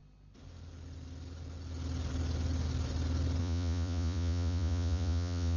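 Petrol engine with Bosch K-Jetronic continuous fuel injection, warmed up and running steadily at idle. The engine sound comes in about half a second in, builds for a second or so, then holds steady.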